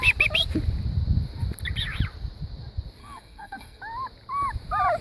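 A young puppy whimpering in short, high rising-and-falling whines, several a second in the second half, over a low rumble in the first couple of seconds.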